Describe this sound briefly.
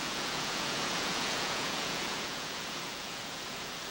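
Waterfall pouring into its pool.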